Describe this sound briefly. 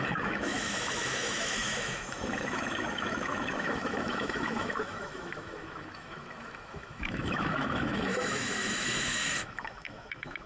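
Scuba regulator breathing heard underwater.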